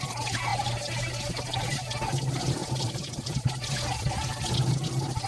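Water running from a plastic tap into a stainless steel sink, splashing irregularly as hands rinse and scrub under the stream with a sponge. A steady low hum sits underneath.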